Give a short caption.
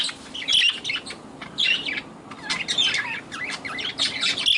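Several budgerigars chirping and chattering in quick, high-pitched bursts, with a couple of sharp clicks in between.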